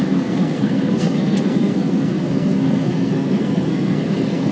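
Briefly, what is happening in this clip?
Airliner cabin noise on final approach: a steady drone of engines and airflow.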